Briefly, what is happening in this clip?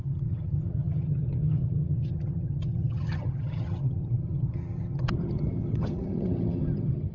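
A motorboat engine droning steadily across the water.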